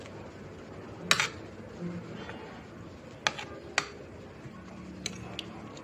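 A metal spoon clinking against a ceramic plate during a meal: a few sharp, light taps, the loudest about a second in and two more close together near the middle, over a quiet background.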